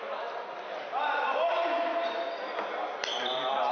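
Handball game on an indoor wooden court: the ball bouncing and shoes squeaking, echoing in a large sports hall. A drawn-out shout rises about a second in, and a brief high squeak comes near the end.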